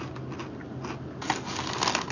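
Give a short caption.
A person crunching and chewing a mouthful of Original Sun Chips.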